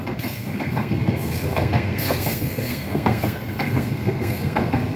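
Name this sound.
train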